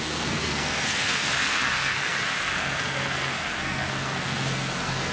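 Road traffic on a wet, slushy street: car tyres hissing on the wet road as vehicles pass, with a steady low engine hum coming in about two and a half seconds in.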